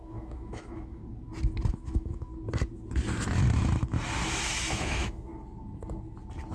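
Handling noise: scattered light clicks and knocks, with a rubbing hiss that rises and lasts about two seconds in the middle.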